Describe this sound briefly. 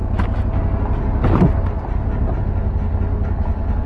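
A Yamaha Ténéré 700's parallel-twin engine running steadily as the bike rides a rough trail.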